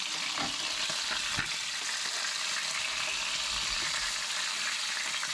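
Fish frying in hot oil in a pan: a steady sizzling hiss with a few light ticks. The pan is hot enough that the fish are scorching.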